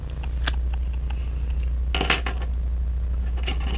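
Small metallic clicks and clinks from tiny watch screws and tools being handled and set down: a single click, then a quick cluster of clinks about two seconds in, and one more near the end, over a steady low hum.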